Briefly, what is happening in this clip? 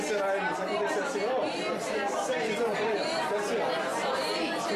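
Many people talking at once in a crowded room: a steady, loud babble of overlapping conversations with no single voice standing out.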